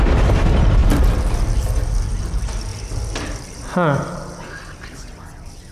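Rocket launch rumble and hiss dying away over about three seconds, leaving near quiet.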